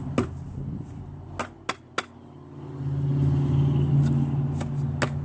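A small soft-faced mallet knocking on the wooden frame of a triangle stool, tapping its joints home: three quick knocks at the start, three more around one and a half seconds in, and two near the end. Under them a car engine runs with a low hum that swells loudest in the middle.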